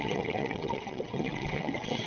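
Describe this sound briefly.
Scuba diver breathing underwater through a regulator: a short hiss on each inhale.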